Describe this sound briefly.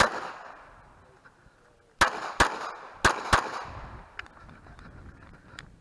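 Glock pistol firing rapid pairs and short strings of shots.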